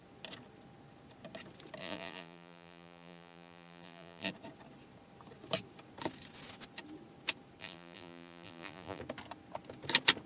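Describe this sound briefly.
Metal bar clamps clinking and clattering as they are fitted to and taken off a small wooden frame, with wooden pieces knocking on the bench.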